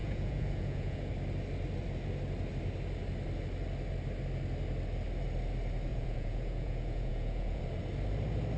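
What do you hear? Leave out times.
Piper PA-28 Cherokee's piston engine and propeller droning steadily, heard from inside the cockpit on approach to land.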